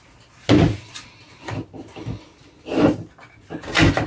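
Plastic RC car chassis and parts being handled and fitted on a desk: a handful of knocks and clunks, the loudest about a second in and near the end.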